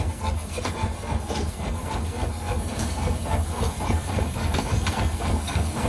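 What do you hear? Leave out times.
Power hammer pounding a red-hot steel pickaxe head in rapid, repeated blows, over the steady low drone of the running machine.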